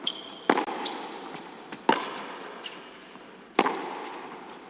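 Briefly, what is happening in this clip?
A long tennis rally on an indoor hard court.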